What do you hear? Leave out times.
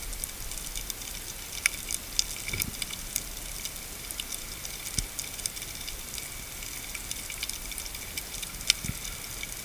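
Underwater ambience picked up by a submerged camera: a steady hiss dense with fine crackling clicks, broken by a few dull knocks.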